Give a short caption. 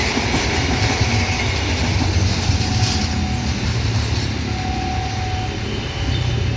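Passenger train coaches rolling past close by: a steady low rumble of steel wheels on the rails.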